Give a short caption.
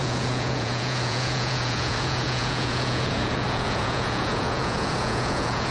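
Propeller-driven light aerobatic plane in flight: a steady deep drone of the piston engine and propeller under loud wind rush over the wing-mounted microphone.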